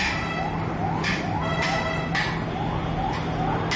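Bakery machinery running with a steady hum and a rhythmic rising squeak about three times a second, with clattering now and then.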